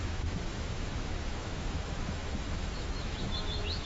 Soundscapes > Nature
nature in Norway
bee, fly, norway